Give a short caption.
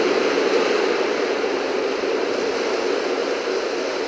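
Ocean surf heard as a steady, even rush, with no single wave standing out.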